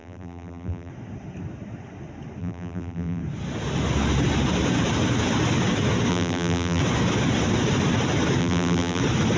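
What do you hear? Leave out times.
Water being released through a dam's radial sluice gate.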